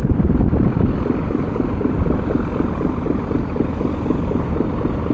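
Low, steady rumble of a canal boat's diesel engine running, with wind buffeting the microphone.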